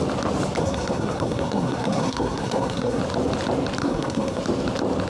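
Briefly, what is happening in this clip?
Roll-out side awning of a VW California being wound back in by its hand crank.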